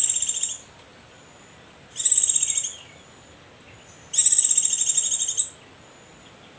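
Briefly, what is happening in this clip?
Recorded white-eye (pleci) call played back as a bird-trapping lure.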